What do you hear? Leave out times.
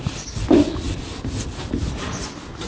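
Board duster wiping marker writing off a whiteboard: faint, uneven rubbing strokes.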